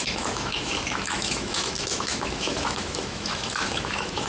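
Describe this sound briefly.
Close-miked biting and chewing of crispy fried chicken coated in chili sambal.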